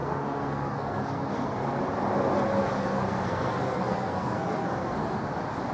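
Steady outdoor background rumble with a faint low hum running through it; no distinct knock or voice stands out.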